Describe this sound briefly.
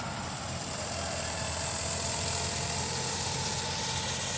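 Tractor-mounted combine harvester, powered by a John Deere 5310 tractor's diesel engine, running steadily while cutting wheat. It makes an even, low engine drone with no let-up.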